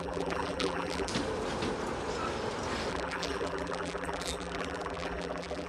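Freight train of covered grain-hopper wagons rolling steadily past, wheels clacking over the rail joints, with a brief high wheel squeal about two-thirds of the way through.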